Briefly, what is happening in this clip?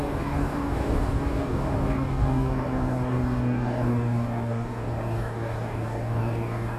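Suzuki GSR750's inline-four engine through a Fuel slip-on exhaust with the dB-killer fitted, heard from the moving bike over wind and road rush.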